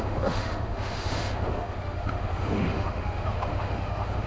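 Royal Enfield Continental GT 650's parallel-twin engine running with a steady low rumble as it labours over a broken, slushy road, a surface the rider says the GT struggles on. Wind noise on the microphone, with a brief hissy swell about half a second in.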